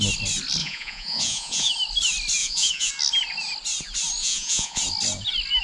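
Wild birds calling, with many short falling chirps overlapping a high, evenly pulsing trill that repeats about four to five times a second. The trill pauses briefly about a second in.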